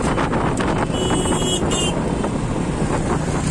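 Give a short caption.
Auto-rickshaw engine running steadily while the vehicle drives along, heard from inside its open-sided cabin with road noise and wind buffeting the microphone.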